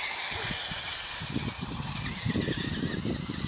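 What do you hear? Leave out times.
Small electric motor of an HB-P1801 1:18 RC rock crawler whining.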